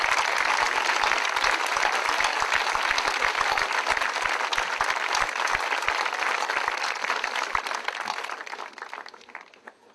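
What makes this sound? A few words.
applause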